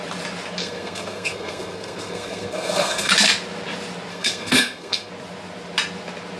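Handling noises close to the microphone: scattered clicks, a rustling scrape about three seconds in and a sharp knock about four and a half seconds in, over a faint steady hum.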